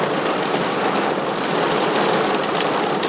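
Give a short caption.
Hail and rain hitting a car's roof and windows, a dense, steady patter of small ice impacts heard from inside the car.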